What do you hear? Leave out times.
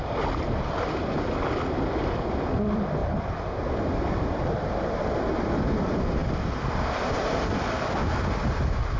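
Storm wind buffeting the microphone in a steady low rumble, over the sloshing and splashing of floodwater as someone wades through it.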